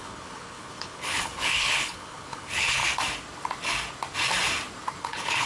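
Scattered light clicks of a plastic RC remote control's buttons and sticks being pressed, with several short soft hissing or rubbing noises in between.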